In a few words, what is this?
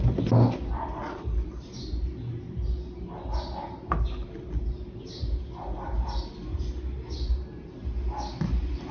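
electric motor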